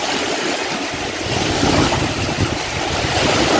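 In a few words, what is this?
waves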